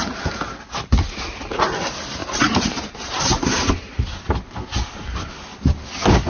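A cardboard shipping box and the rubber floor mats inside it being handled: irregular rustling and scraping with a few knocks, the loudest about six seconds in.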